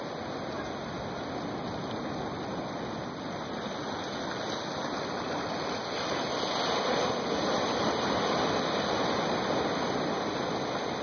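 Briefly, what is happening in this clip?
Ocean surf rushing and washing below the pier.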